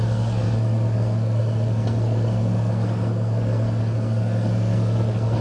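A boat's engine running steadily: a constant low drone with an even hum.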